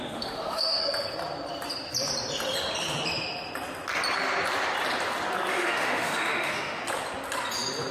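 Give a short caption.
Table tennis rallies: a celluloid-type plastic ball clicking off rackets and the table in quick series, with pauses between points.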